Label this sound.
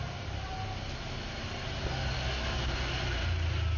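rumble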